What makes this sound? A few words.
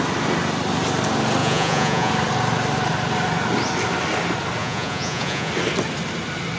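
ambience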